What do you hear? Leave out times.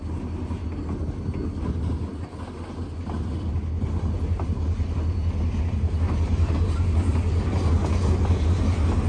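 Freight train passing.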